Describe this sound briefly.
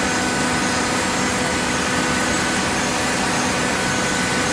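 Steady machine hum of a running industrial horizontal baler, carrying several steady tones. A short noisy burst.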